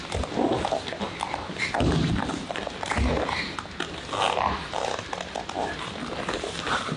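Two fighters grappling on a cage mat, with irregular strained grunts and heavy breathing, and short thuds and scuffs of bodies and gloves against the mat.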